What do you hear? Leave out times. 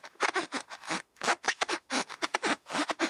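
Blue kinetic sand being squeezed, pressed into a plastic mould and torn by hand.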